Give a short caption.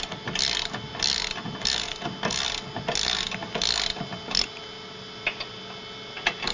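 Scattered metal clicks and taps as 19 mm nuts are started on the fuel tank's front hook-support stud.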